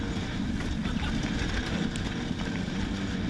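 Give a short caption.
A rally car driven hard over rough ground, heard from inside the cabin.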